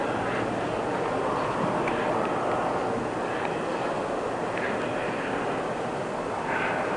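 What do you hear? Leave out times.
Steady rumbling background noise of an indoor corridor.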